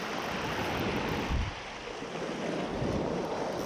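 Surf breaking and washing over shoreline rocks, a steady rushing hiss, with wind buffeting the microphone and a low thump about one and a half seconds in.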